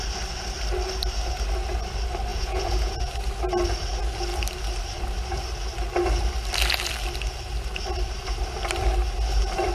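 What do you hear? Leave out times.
Wind buffeting the microphone and water rushing along the hulls of a Hurricane 5.9 Sport catamaran under sail.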